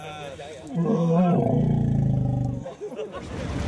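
A working Asian elephant gives one long, low call lasting nearly two seconds, starting about a second in, with faint human voices around it.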